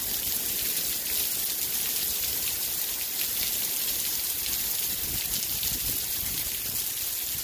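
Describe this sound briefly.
Steady heavy rain hissing down, with water dripping and splashing off a roof eave.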